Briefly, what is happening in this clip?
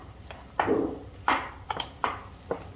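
Large metal spoon folding a thick batter studded with diced cheese, sucuk, olives and peppers in a glass baking dish. The spoon makes about a dozen irregular clinks and scrapes against the glass.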